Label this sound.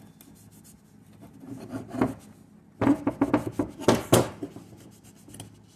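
rag wiping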